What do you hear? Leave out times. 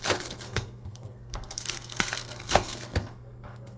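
Hockey card packs being handled and opened: wrappers crinkling and tearing, with cards clicking as they are flipped.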